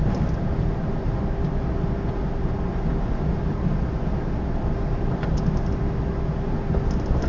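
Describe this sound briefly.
Inside a lorry cab at motorway cruising speed: the diesel engine running and the tyres rumbling steadily, with a steady hum under it and a few faint ticks and rattles.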